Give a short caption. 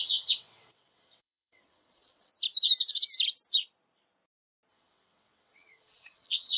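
Double-collared seedeater (corbatita) singing: six bursts of fast, high twittering notes with short pauses between them.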